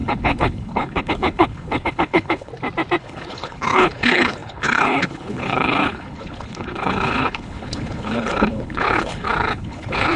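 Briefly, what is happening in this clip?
Waterfowl calling: runs of quick, honking calls that come in loud bursts.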